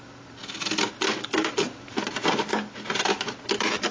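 Scissors cutting through lilac cardstock in a series of short, crisp snips, starting about half a second in and coming irregularly, several to the second.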